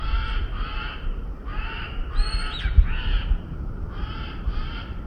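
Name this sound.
bird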